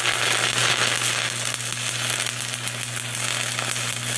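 Shielded metal arc (stick) welding with a 7018 electrode: the arc strikes right at the start, then crackles and sizzles steadily as the rod weaves along the joint on the hot pass. A steady low hum runs underneath.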